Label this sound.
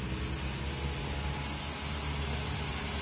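truck engine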